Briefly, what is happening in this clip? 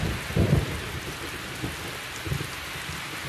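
Steady rain falling.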